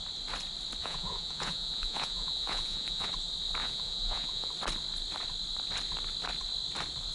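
Footsteps along a trail, about two steps a second, over a steady high-pitched insect chorus. There is one sharper snap about four and a half seconds in.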